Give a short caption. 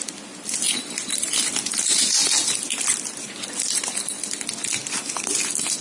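Metal watch bracelet handled and put on the wrist.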